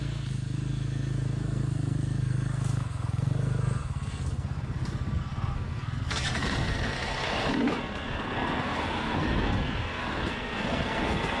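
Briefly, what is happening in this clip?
Motorcycle engine idling with a steady low note.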